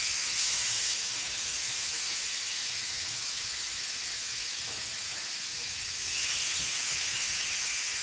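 Marinated chicken breasts sizzling on a smoking-hot, unoiled cast iron grill pan, a steady hiss. The sizzle swells about two-thirds of the way through as a second breast goes into the pan.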